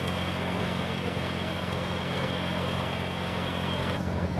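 Turbocharged Super Stock/Pro Stock pulling-tractor engine idling steadily at the end of a pull, with a thin high whine over it that cuts off near the end.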